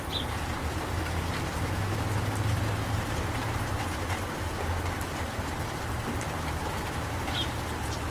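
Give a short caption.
Steady rain falling.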